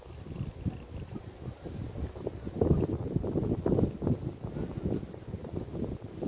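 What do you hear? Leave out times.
Wooden beehive frames being handled with gloved hands: a frame is lifted, turned and lowered back into the hive box, with irregular knocks, scrapes and rustling.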